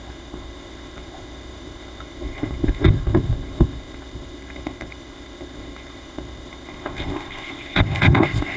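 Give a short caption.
Kayak paddling.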